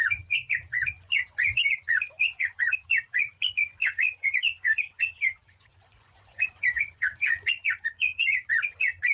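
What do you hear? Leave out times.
Yellow-vented bulbul (trucukan) singing continuously: a fast, unbroken stream of bubbly chattering notes.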